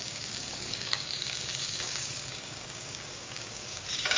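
Browned pork tenderloin sizzling steadily in a hot stainless-steel skillet. Near the end there is a brief louder scrape as the pan slides onto the oven rack.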